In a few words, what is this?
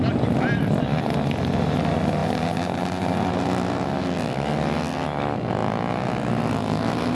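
motorcycle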